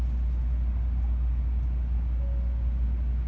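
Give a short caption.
Steady low rumble of a Shinkansen bullet train's passenger car running at speed, heard from inside the cabin.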